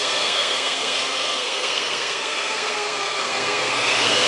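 Oliver job site table saw running with its blade spinning over a steady rush of air, its motor whine sliding down in pitch as the variable-speed dial is turned down, then climbing again near the end as the speed comes back up.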